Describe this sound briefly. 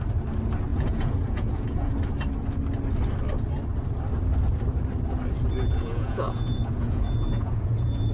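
A large motorhome's engine running with a steady low rumble and road noise, heard from inside the cab while it drives slowly through town.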